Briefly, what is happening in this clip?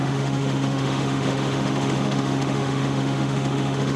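Steady drone of a helicopter's engine and rotor heard from inside the cabin, a constant low hum that does not change.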